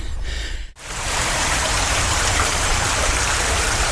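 Steady rushing of a small stream, starting abruptly about a second in; before that, only a low rumble.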